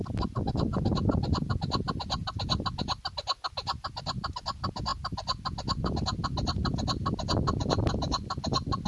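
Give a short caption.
Female chukar partridge calling a long, rapid, evenly spaced run of clucking 'chuck' notes, with wind noise on the microphone underneath.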